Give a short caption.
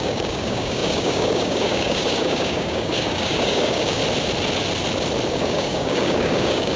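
Wind rushing and buffeting on the microphone of a camera mounted on a moving vehicle, over the vehicle's running noise.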